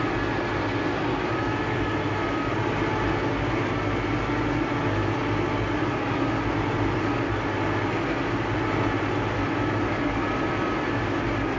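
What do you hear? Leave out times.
UTB Universal 650 tractor's four-cylinder diesel engine running steadily under load while pulling a seedbed cultivator, heard from inside the cab.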